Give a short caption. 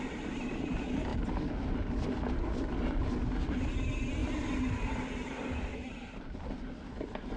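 Mountain bike being ridden over a dirt trail: knobby tyres rolling, with the bike rattling and clicking over bumps and wind rushing on the microphone.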